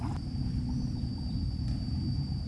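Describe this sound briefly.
Steady high insect trill over a continuous low rumble of outdoor ambience.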